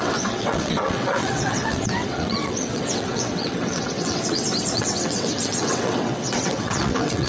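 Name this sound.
birds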